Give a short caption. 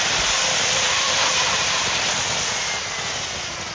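Turbocharged wood fire running with a loud, jet-like rush of forced air and flame, with a faint whine gliding up and down in pitch.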